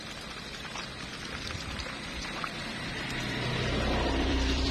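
Tap water running steadily from an outdoor standpipe while hands work a soapy plush toy in a basin of water. Near the end a low steady hum rises and grows louder.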